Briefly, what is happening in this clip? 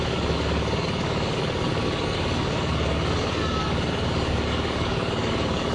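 Small wooden motorboat's engine running steadily while under way across open water.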